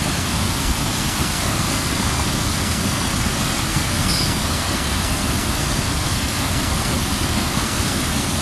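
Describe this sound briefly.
River water running high over a weir and churning through the rocks below it: a steady rushing noise.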